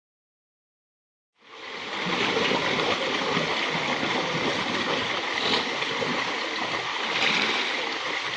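Silence for about two seconds, then a steady rush of stream water pouring past a low concrete weir into a pool, with a couple of brief splashes from a person swimming in it.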